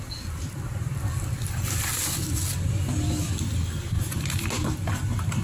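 Bubble-wrap packaging rustling and crinkling as a wrapped mini keyboard is slid out of its box. There is a longer rustle about two seconds in and a few sharp crackles near the end, over a steady low hum.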